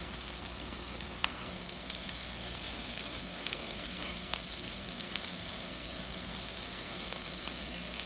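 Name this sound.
sizzling meat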